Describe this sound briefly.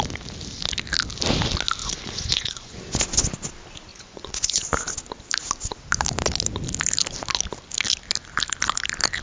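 Wet ear-eating mouth sounds made with the lips right against a wired earbud microphone: irregular clusters of clicks and smacks.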